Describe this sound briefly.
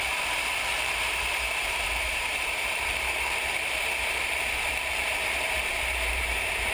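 Mercedes-Benz E63 AMG driving fast at a steady speed: an even rush of wind and road noise with no change in pitch, and a low wind rumble on the microphone.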